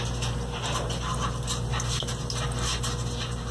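Low steady hum of a turtle rock-waterfall filter running in the enclosure, with faint irregular drips and small ticks.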